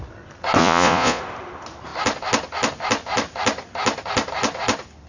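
Airsoft gun firing: a loud burst of shots a little under a second in, then a run of about eleven single shots at roughly four a second.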